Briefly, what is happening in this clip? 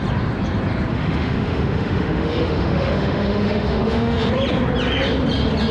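Birds chirping in the background.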